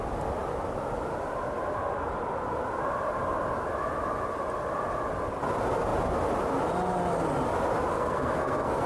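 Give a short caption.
Steady road and wind noise of a car driving through a snowstorm, heard from inside the cabin: low tyre rumble under a wind howl that rises and falls.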